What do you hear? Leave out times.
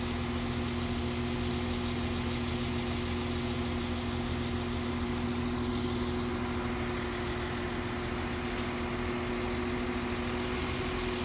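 NI Railways CAF diesel multiple unit running steadily.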